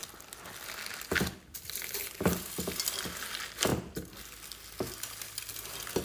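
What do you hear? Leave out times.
Hands kneading and squishing white slime mixed with foam beads, pearls, sequin confetti and glitter in a glass tray, a dense crackling full of small clicks.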